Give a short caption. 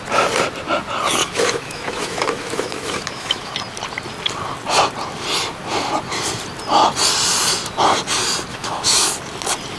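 A person eating close to the microphone: chewing and slurping mouthfuls of offal stew and rice, with short breaths through the nose between bites.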